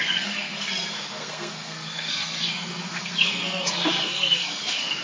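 A series of short, high animal calls, each falling in pitch, a few at first and more close together in the second half, over a low steady hum that fades out near the end.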